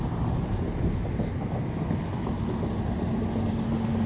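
Wind rumbling on the microphone, with a steady engine hum fading in from about halfway and growing louder toward the end.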